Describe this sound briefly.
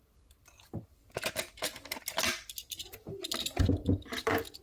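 Cardboard box being torn apart and a clear plastic blister tray crackling as it is handled, in irregular rustling bursts.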